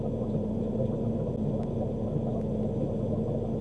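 A stopped vehicle's engine idling, heard from inside the cab as a steady low rumble with an even hum.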